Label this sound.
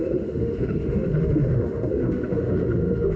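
boat engine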